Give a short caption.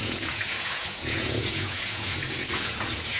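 Handheld shower head spraying water steadily onto a dog's coat and into a bathtub.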